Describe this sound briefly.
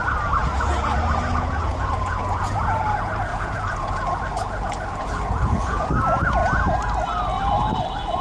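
Several emergency sirens sounding at once, slow rising-and-falling wails overlapping fast yelping cycles, over a low rumble with scattered sharp crackles.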